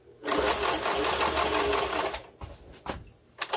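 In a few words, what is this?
sewing machine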